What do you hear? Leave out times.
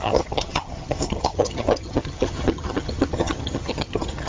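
Close-miked biting and chewing of a soft, sauce-coated food, with a steady stream of small wet mouth clicks and smacks.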